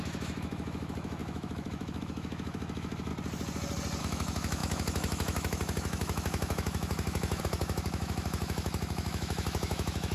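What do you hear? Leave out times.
Homemade circular sawmill with a large blade ripping a long teak beam: a steady mechanical hum under the hiss of the cut.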